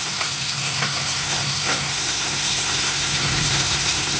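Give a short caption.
Open wood fire burning: a steady hiss with a handful of sharp crackles and pops.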